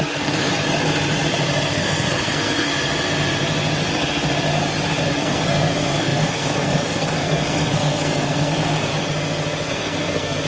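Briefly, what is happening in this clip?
Russell Hobbs electric hand mixer running at a steady speed, its beaters whipping double cream in a bowl.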